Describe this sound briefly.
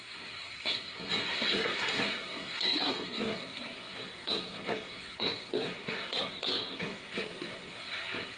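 Ground spice paste sizzling in hot oil in a steel wok as it is fried until fragrant.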